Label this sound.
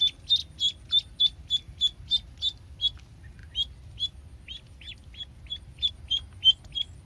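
duckling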